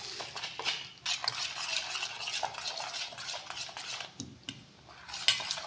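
A steel spoon stirring thin rice-flour batter in a stainless steel bowl, with quick clinks and scrapes against the bowl's sides and a short lull about four seconds in.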